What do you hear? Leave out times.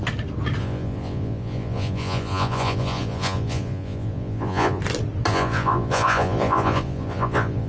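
Clear acrylic cutting plates and cardstock being handled at a manual die-cutting machine: scattered plastic clicks and paper rustles.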